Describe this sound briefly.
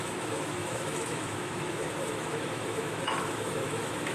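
Sweet potato slices frying in hot oil in a pan, a steady sizzle, with a metal spatula knocking against the pan as they are turned.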